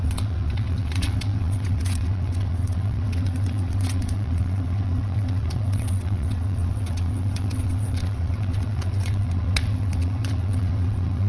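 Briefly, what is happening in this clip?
Induction cooktop humming steadily under a pan of instant ramen, with scattered light clicks and crinkles from a seasoning sachet being torn and shaken and a fork against the pan.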